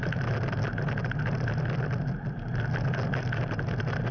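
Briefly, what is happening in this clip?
Steady, loud rumble of wind and road vibration picked up by a camera mounted on a moving bicycle's handlebars.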